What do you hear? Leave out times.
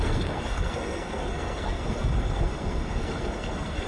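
Creek water flowing steadily.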